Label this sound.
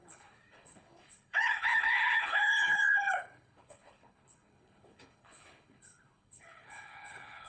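rooster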